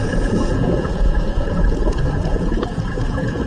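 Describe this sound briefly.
Muffled underwater sound through a camera's waterproof housing: a scuba diver's breathing, with a short hiss of inhalation and surges of rumbling exhaled bubbles, and a few sharp knocks.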